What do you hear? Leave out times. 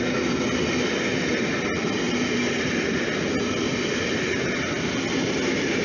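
SNCF BB 26000 'Sybic' electric locomotive passing close by.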